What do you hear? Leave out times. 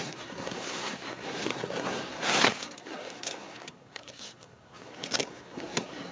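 Nylon tent fabric and a plastic ground tarp rustling and crinkling as a tent is folded and rolled up by hand, in uneven swishes.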